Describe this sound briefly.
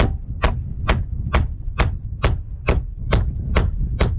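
Hammer driving copper nails into a wooden boat's hull planking.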